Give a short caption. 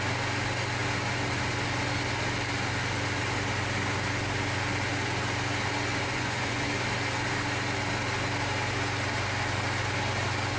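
Steady home-office ambience: an even hiss of white/pink noise over a low, constant hum.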